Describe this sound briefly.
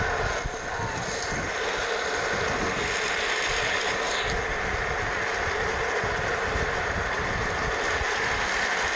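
Office chair casters rolling fast over asphalt while the chair is towed behind a golf cart: a loud, steady rolling noise.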